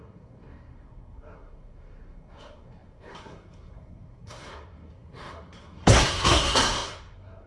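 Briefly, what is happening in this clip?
A 135 lb barbell with bumper plates dropped onto rubber gym mats after a squat clean.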